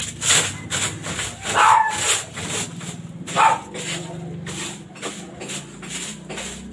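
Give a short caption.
Short whining, yelping animal calls, about eight of them, bending in pitch, over a steady run of scraping and knocking clicks.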